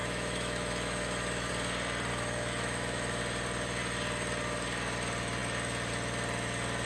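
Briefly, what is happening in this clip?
CNC milling machine's cutter milling a ring of S-NiCr35-3 chrome-nickel cast iron hardened to 60 HRC: a loud, steady machining drone of spindle and cutting.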